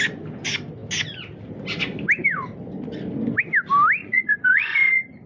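A few short, shrill slaty-headed parakeet calls, then a person whistling sliding, rising-and-falling notes in several short phrases to coax a parakeet down.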